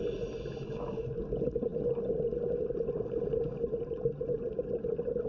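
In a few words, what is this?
scuba bubbles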